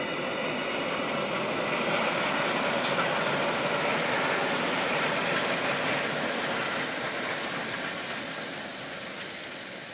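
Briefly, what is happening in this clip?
Rhaetian Railway metre-gauge train of passenger coaches and freight wagons rolling past on a curve: the wheels rumble over the rails.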